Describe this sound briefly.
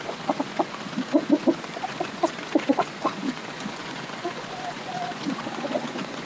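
Chickens clucking.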